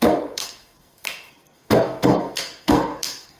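Two pairs of hands slapping a wooden tabletop and clapping in a table-rhythm clapping pattern: about ten sharp strikes roughly a third of a second apart, with a short pause near the middle.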